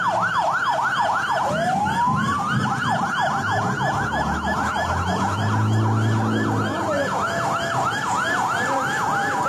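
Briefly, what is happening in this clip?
Emergency vehicle siren on a fast yelp.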